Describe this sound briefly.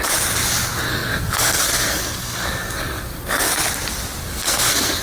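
A rake dragged through dry, dead grass and old leaves.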